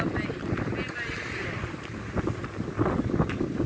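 Wind buffeting the microphone outdoors, a rough steady rush with scattered brief knocks, over faint distant voices.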